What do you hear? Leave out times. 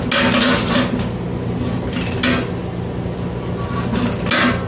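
Metal tools clanking and scraping against a brew kettle's heating-element fitting as the element is tightened down with a socket and a wrench. There are several separate clanks.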